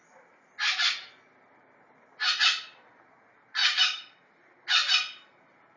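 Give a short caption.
Red-lored amazon parrot calling over and over.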